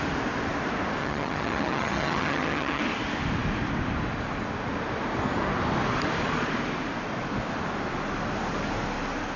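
Suzuki GSX1100S Katana's air-cooled inline-four idling through a hand-bent steel 4-into-1 exhaust with a straight-through silencer: a steady running sound that swells a little twice.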